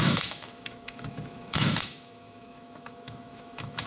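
Fluke D814 spring-loaded impact punch-down tool with a 110 blade firing on a patch panel: four sharp snaps in two close pairs about a second and a half apart. Each impact seats a wire in the 110 block and cuts off the excess.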